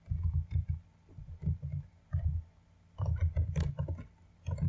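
Typing on a computer keyboard: irregular runs of keystrokes, heard mostly as dull low thumps with a few sharper clicks.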